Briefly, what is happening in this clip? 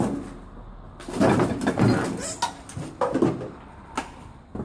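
Irregular knocks, scrapes and crunches of stepping over and disturbing scattered debris and junk on a floor.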